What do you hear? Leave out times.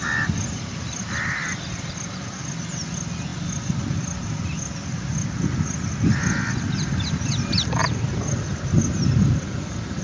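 Crows cawing, four short caws spread over the stretch, over a steady pulsing high insect chirr and a low wind rumble.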